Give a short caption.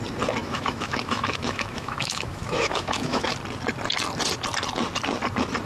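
A person chewing and biting food close to a clip-on microphone: a dense, irregular run of quick mouth clicks.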